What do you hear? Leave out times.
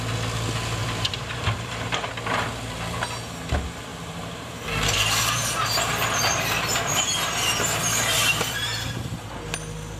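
Sumitomo SH210 hydraulic excavator's diesel engine running steadily under load, with repeated knocks and scrapes as its steel bucket works a large boulder.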